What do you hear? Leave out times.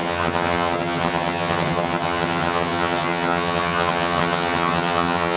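Small helicopter running on the ground just after landing.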